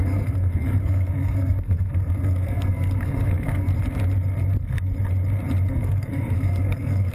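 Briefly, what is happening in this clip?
Loud, steady low rumble of wind and road vibration picked up by a GoPro camera mounted on a bicycle's seat post as the bike rides over wet city streets.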